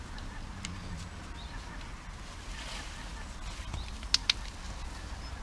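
Outdoor ambience: a steady low rumble with faint, scattered bird chirps, and two sharp clicks in quick succession about four seconds in.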